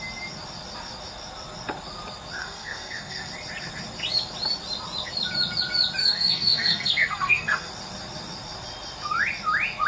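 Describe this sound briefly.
White-rumped shama (murai batu) singing in bursts of varied whistled and rattling phrases separated by short pauses.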